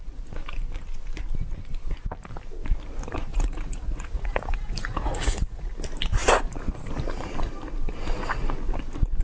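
Close-miked biting and chewing of a white ice cream bar studded with tapioca pearls: crisp bites and chewing throughout, with a few louder crunching bites a little past the middle.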